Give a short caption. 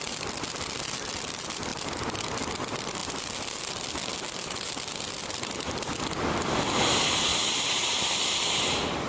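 Ground fountain fireworks hissing as they spray sparks, over a steady rush of flowing water.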